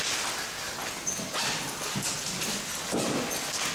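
Low background noise of a meeting room with a few small knocks or handling sounds. The loudest is a dull thump about three seconds in.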